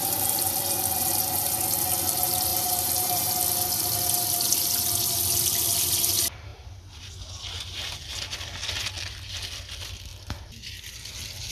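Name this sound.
tap water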